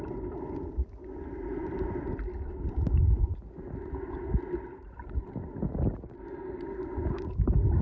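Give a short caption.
Muffled underwater noise picked up by a camera held below the surface: water moving against the housing.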